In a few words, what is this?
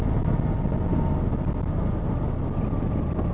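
motorcycle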